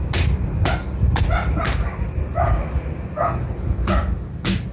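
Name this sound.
rain boots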